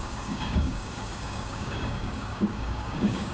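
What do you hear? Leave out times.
Diesel railcar running along single track, a steady rumble of the wheels with regular knocks over the rail joints, heard from inside the cab end.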